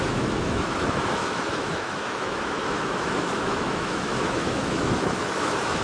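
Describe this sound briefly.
Steady rush of rough sea surf, mixed with wind noise on the microphone.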